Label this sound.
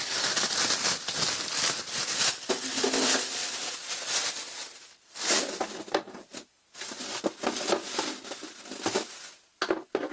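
plastic bag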